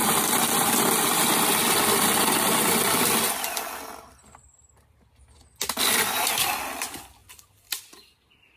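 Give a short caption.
Small handheld chainsaw cutting through a tree branch.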